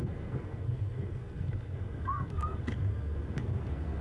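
Low rumbling water noise heard through an underwater camera while snorkelling, with scattered sharp clicks and a few brief high squeaks a little over two seconds in.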